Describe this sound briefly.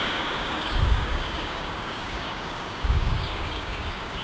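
Songbirds chirping faintly in short calls.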